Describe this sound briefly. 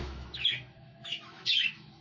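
Budgerigars calling.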